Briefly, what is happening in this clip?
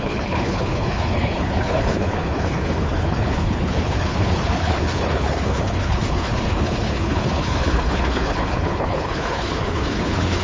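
Tank cars and steel-coil cars of a long freight train rolling past close by: a steady, loud rumble of steel wheels on the rails with clickety-clack.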